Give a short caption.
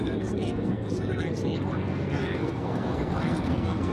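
410 sprint car's V8 engine at racing speed on a dirt oval, its pitch rising and falling over and over as the throttle opens down the straights and lifts for the corners.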